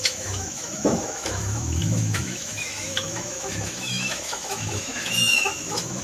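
Chickens clucking, with short high calls and scattered clicks over a steady high-pitched hiss.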